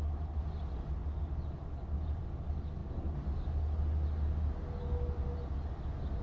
hoscheid, sound sculpture, lauschinsel - hoscheid, sound sculpture lauschinsel
a second recording of the same place, here with a new headphone application that is attached to the wooden tubes of the installation.
Projekt - Klangraum Our - topographic field recordings, sound sculptures and social ambiences